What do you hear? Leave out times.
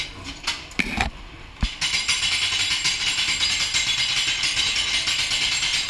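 Ghost train car clattering and knocking as it rolls through the ride's doors.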